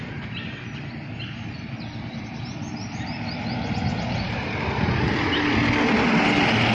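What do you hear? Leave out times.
Outdoor street ambience.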